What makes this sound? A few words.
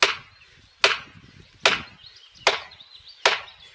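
felling wedge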